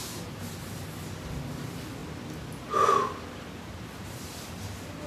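A man breathing hard from the strain of a handstand on the hands: a short airy breath at the start and one loud, forceful exhale about two and a half seconds in.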